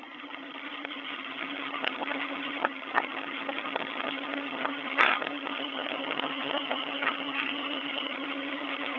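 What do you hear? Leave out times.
Space-to-ground radio channel left open: a steady hiss and a low hum, with a few faint clicks.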